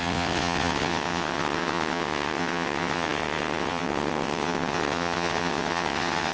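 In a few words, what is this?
surf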